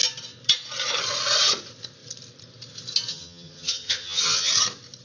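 Small metal ash shovel digging and scraping in a wood stove's firebox, with sharp metal clinks. Ash and charcoal pour and sift into a perforated steel grill skillet with a rushing hiss, about a second in and again near the end.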